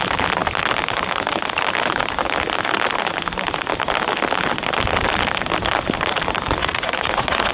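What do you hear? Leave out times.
Rain pattering.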